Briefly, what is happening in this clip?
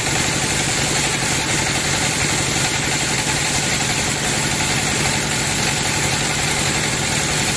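Band sawmill running steadily as its vertical blade rips lengthwise through a large log, a loud continuous machine hum with the hiss of the cut.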